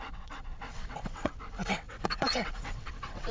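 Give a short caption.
German Shepherd panting while it digs in loose sand.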